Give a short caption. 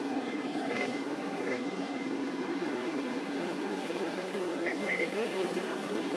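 An engine running steadily, a continuous drone with a few short high chirps over it late on.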